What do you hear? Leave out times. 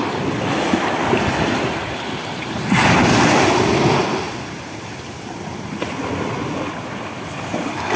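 Small waves breaking and washing up a sandy beach.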